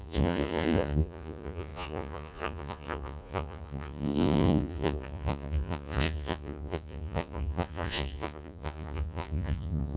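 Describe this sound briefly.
Close-miked chewing of beef bulgogi with glass noodles and bean sprouts, many small wet clicks and crunches.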